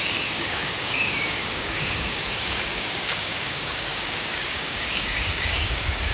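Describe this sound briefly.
Forest ambience.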